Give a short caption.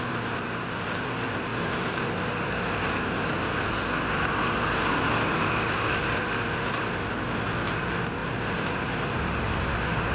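A 130 hp four-wheel-drive farm tractor's Dong Fang Hong engine running steadily as the tractor drives and manoeuvres.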